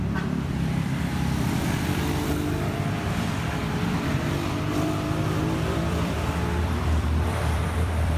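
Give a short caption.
Road traffic passing close by: car and motorcycle engines driving past.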